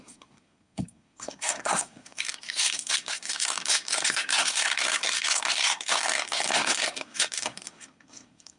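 Yu-Gi-Oh! booster pack being torn open, its foil wrapper tearing and crinkling in a dense run lasting about six seconds, after a single click about a second in.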